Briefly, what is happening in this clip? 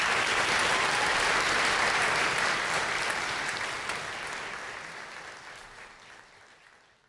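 Audience applauding a live saxophone sextet's performance.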